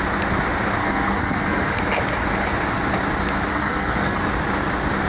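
Steady hum of distant road traffic, with a few faint clicks and a short higher sound about two seconds in.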